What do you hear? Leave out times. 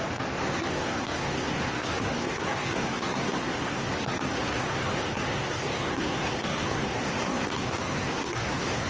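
Steady rain, with many separate drops pattering sharply on nearby water and leaves.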